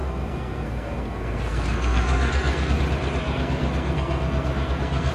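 B&O GP38 diesel-electric locomotive, an EMD two-stroke V16, running with its passenger cars on the rails. It makes a steady low rumble as the train moves off into the distance.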